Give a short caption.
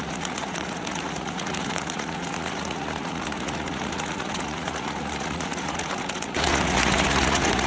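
Steady low drone of a large ship's engines heard across the water.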